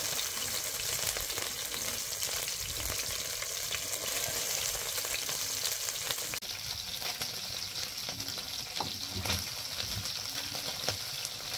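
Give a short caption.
Food sizzling as it fries in hot oil. After a few light clicks.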